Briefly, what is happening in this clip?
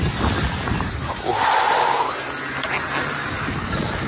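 Downhill mountain bike rolling slowly over tarmac.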